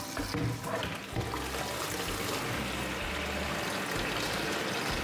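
Water from a kitchen mixer tap running steadily into a plastic bucket in a stainless steel sink, filling it. A few knocks in the first second and a half as the bucket is set down under the stream.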